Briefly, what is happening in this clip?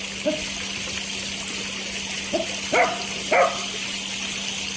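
Pond water trickling steadily, with a faint low hum under it.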